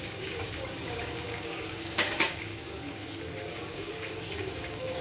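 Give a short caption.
Whole fish sizzling steadily as they fry in hot oil in a frying pan.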